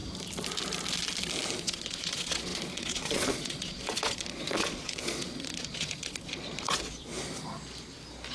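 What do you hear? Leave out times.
Potting soil mixed with clay pellets being tipped into a plastic pot and pressed down by gloved hands: irregular rustling and crunching, with a few louder knocks.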